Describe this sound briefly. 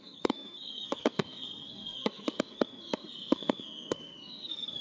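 Fireworks display: shells bursting in a rapid string of sharp bangs.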